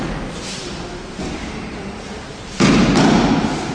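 Bodies landing on tatami mats in throws and breakfalls, heavy thuds echoing in a large hall. The echo of one fall dies away at the start, then two more falls land in quick succession near the end.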